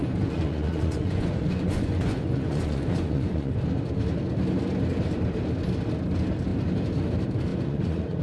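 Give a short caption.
Cable car running.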